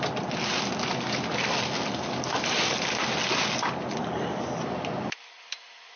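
Bubble wrap crinkling and crackling as it is handled, with a few sharp clicks in the middle. About five seconds in it cuts off abruptly, leaving only a faint hiss and one small click.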